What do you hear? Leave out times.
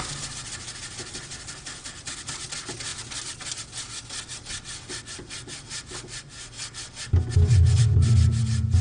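Grand piano played from inside the case: a fast, even scraping and rubbing on its strings.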